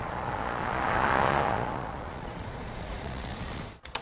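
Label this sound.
VCR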